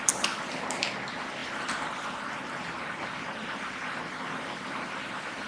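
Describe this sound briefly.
Steady low hiss of room noise.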